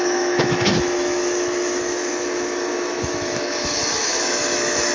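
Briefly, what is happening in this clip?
Steady machine hum and hiss, like a fan or small motor running.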